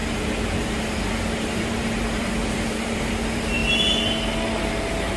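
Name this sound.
train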